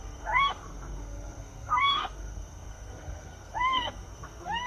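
Young green-billed malkohas calling: five short hooting notes, each rising and falling in pitch, about one every second or so.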